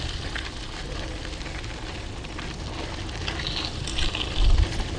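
Mountain bike riding along, its tyres giving a steady hiss and crackle on the path, with low gusts of wind buffeting the microphone about four seconds in.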